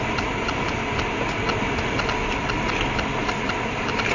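A car's turn-signal indicator ticking steadily, several clicks a second, over the low engine and road noise inside the car's cabin as it turns.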